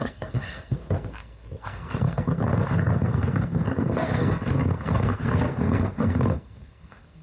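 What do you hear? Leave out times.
Cat clawing at a corrugated cardboard scratch pad: a run of short raking strokes.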